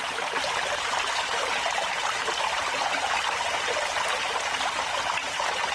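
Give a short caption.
Water from a small concrete waterfall trickling in thin streams over a ledge and splashing onto pebbles and into the pond.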